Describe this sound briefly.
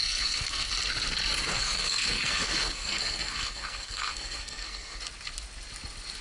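Upturned snowmobile tumbling and sliding down a snowy slope.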